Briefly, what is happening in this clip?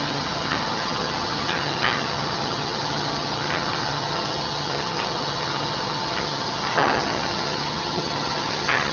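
Wood-Mizer WM3500 sawmill machinery running with a steady hiss and hum. Scattered metallic knocks and clanks come from the log deck.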